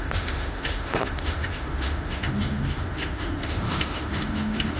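Eluxa Boulle clock's Swiss eight-day pendulum movement ticking faintly and evenly, with two sharper, louder clicks early on, about a second apart.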